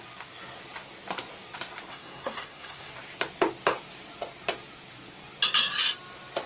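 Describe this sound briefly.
Grated cheese and dill shaken out of a plastic food tub over pizza in a cast-iron frying pan: a scatter of light taps and clicks against the plastic.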